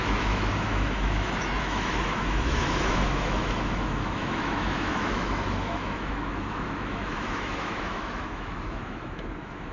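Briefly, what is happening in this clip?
Road traffic passing.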